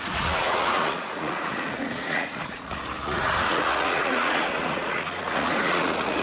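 Skis scraping and hissing over hard spring snow during downhill turns, the noise swelling and fading about three times as the edges bite into each turn.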